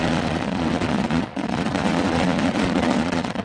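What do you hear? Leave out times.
Daytime fireworks barrage: aerial shells bursting overhead in a dense, continuous run of bangs.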